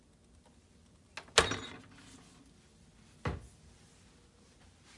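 Minibar refrigerator being shut: two knocks about two seconds apart, the first one louder.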